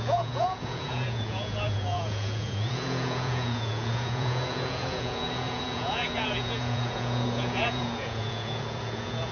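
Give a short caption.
Supercharged mini jet boat engine running hard through river rapids, its pitch rising and falling with the throttle, over rushing water and spray.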